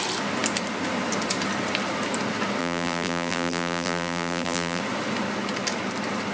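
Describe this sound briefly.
Eggs frying in hot oil in a frying pan.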